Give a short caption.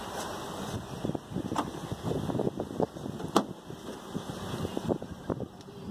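Outdoor ambience: a steady rush of wind on the microphone, with scattered light clicks and taps throughout.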